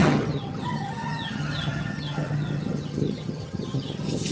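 Small birds chirping over and over in short, high, falling notes, with one loud sharp crack at the start and a brief hiss-like burst near the end.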